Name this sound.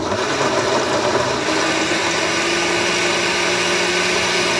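blender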